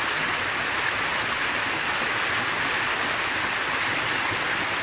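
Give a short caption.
Shallow river running over a stony bed: a steady, unbroken wash of flowing water.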